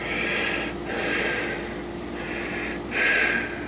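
A person breathing close by: several soft, hissy breaths, the strongest about three seconds in, over a faint steady hum.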